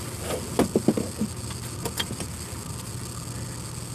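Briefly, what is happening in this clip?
Steady low hum of an idling car heard inside the cabin, with a few sharp clicks and some handling rattle.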